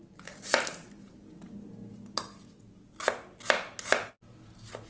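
Kitchen knife slicing a red onion on a wooden chopping board: about five sharp, irregular knife strikes on the board, three of them in quick succession past the middle.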